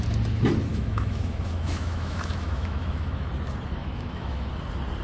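Diesel semi-truck engine running with a steady low rumble, with a short clunk about a second in.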